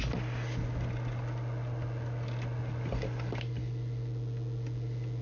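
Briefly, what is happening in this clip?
A steady low electrical hum.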